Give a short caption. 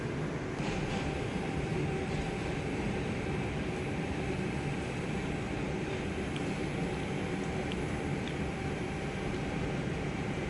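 Interior of an R142 subway car running through the tunnel: a steady rumble of wheels on rail.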